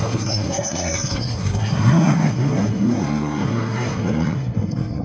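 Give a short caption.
Trophy truck engines revving hard, the pitch sweeping up and down again and again as the trucks accelerate past, with voices in the background.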